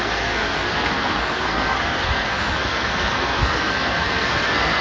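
Steady rush of flowing water in the river channel, with a single short knock about three and a half seconds in.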